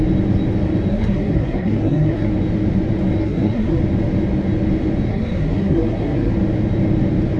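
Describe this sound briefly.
Boeing 767-300ER's jet engines running at taxi power, heard from inside the cabin as a steady drone with a faint high whine over it.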